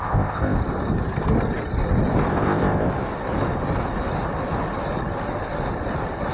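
Wind rushing over the microphone of a bicycle handlebar camera while riding: a steady, fluctuating low rush, with city street traffic underneath.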